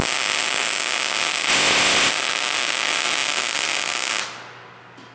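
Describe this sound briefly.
MIG welding arc crackling and sizzling as a finish bead is run.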